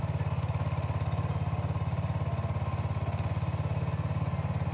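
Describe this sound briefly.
A small boat's engine running steadily at constant speed, a continuous low hum with no change in pitch or level.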